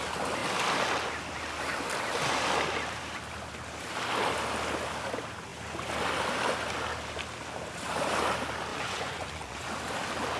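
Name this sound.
waves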